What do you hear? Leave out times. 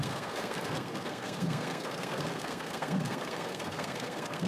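Rain pattering on a car's roof and windscreen, heard from inside the car.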